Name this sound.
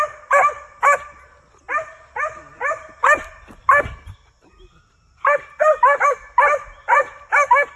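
dog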